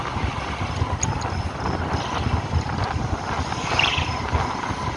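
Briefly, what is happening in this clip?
Motorcycle running along a city street, a steady low engine and road rumble with rushing air.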